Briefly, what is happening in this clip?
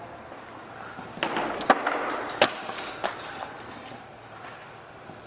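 Stunt scooter wheels rolling on concrete, with several sharp clacks of the deck and wheels striking the ground as tricks are landed.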